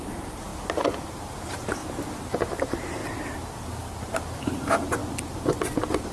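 Light, irregular clicks and taps of small screws and rubber washers being handled and started by hand into a motorcycle windscreen and its bracket, about ten in all.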